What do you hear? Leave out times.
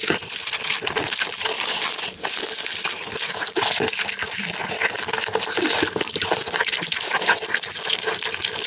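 Close-miked eating: wet chewing and smacking of mouthfuls.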